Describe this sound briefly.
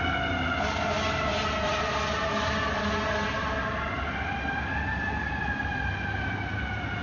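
Fire engine responding with its siren wailing up and down.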